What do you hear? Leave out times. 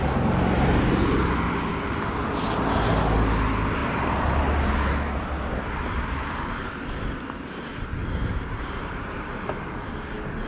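Mountain bike clattering and rattling over rough trail, with wind rushing across a helmet camera's microphone.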